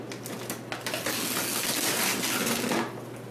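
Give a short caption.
Gift-wrapping paper being torn and crumpled off a box, in repeated bursts of rustling and ripping with short pauses between.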